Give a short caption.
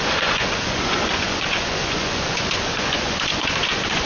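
Computer keyboard typing.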